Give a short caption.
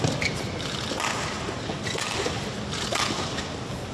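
Badminton rackets striking a shuttlecock in a rally: a series of sharp cracks.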